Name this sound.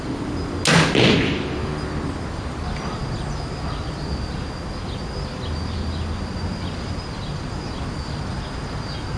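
compound bow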